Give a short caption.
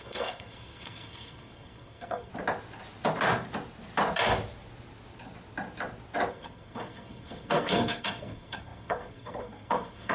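Irregular clicks, taps and knocks of hands working in a metal breaker panel, handling a double pole breaker and its wires, with a few louder snaps and knocks scattered through.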